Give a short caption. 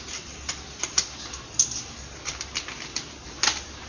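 Gift-wrapping paper crinkling and tearing as a wrapped book is unwrapped by hand.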